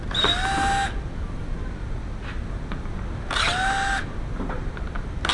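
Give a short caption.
Power screwdriver with a T25 Torx bit run in six short bursts, each spinning up quickly to a steady whine, backing out the screws of a car's underbody panel. A steady hiss of added noise runs underneath.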